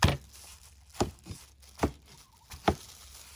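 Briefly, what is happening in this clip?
Knife chopping taro stalks on a wooden cutting board.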